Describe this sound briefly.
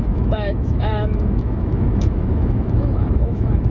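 Steady low rumble of road and engine noise heard inside a moving car's cabin, under a woman's talking.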